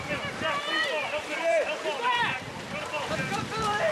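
Shouting voices from spectators and players at a water polo game, over wind noise on the microphone and splashing water.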